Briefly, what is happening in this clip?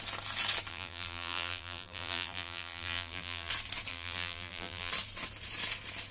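A plastic Lays potato-chip packet crinkling and crackling as it is handled and squeezed by hand.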